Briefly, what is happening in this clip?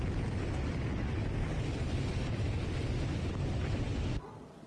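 The Beirut port explosion heard through amateur phone recordings: a loud, continuous low rumble with noise spread across all pitches.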